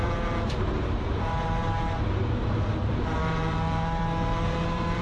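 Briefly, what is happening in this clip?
Mazda RX-8's 192 PS four-port Renesis twin-rotor engine, breathing through a homemade long-tube exhaust with a Borla rear silencer, held at high, steady revs.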